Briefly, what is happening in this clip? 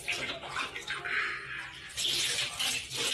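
Water splashing and sloshing in a large plastic tub, in short irregular bursts.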